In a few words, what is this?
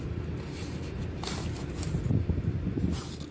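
paper receipt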